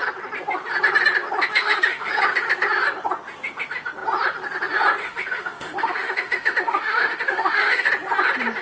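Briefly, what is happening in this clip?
A chorus of marsh frogs calling over one another, a dense stream of rapid, rattling croaks that swells and fades in waves.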